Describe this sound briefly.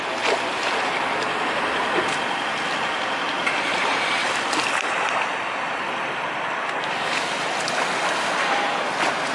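Small waves lapping at the water's edge.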